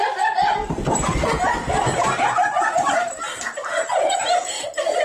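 Dog giving a quick run of short, high excited yelps and whines, with a low scuffling rumble from about a half to two seconds in.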